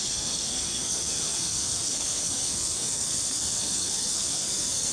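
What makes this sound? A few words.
insects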